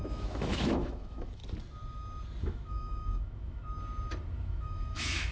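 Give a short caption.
Truck's reverse alarm beeping steadily over a low engine rumble.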